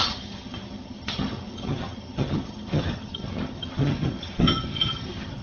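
Metal spoons clinking and scraping against ceramic soup bowls, with scattered soft knocks; one sharper, ringing clink about four and a half seconds in.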